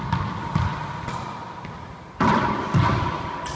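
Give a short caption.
A racquetball being hit and bouncing off the walls and floor of an enclosed court.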